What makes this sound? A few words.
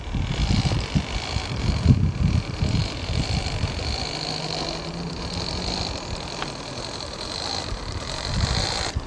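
RC car motor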